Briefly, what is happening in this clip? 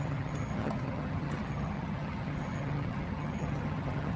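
Steady low background rumble.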